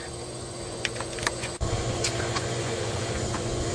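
Steady low mechanical hum with a faint held tone, a few light clicks, and a brief dropout nearly two seconds in.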